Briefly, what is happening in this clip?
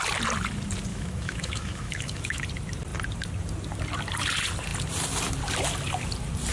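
Shallow muddy water splashing and sloshing as a hand gropes through it, in irregular bursts several times.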